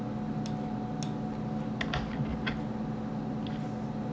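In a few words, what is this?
computer mouse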